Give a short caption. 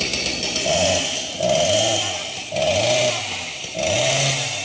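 An engine revving in short repeated blips.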